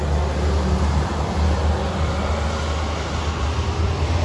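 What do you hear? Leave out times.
Heavy coal truck going by on the road, its diesel engine rumbling under tyre and road noise.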